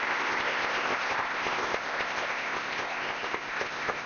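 Audience applauding steadily with many hands clapping.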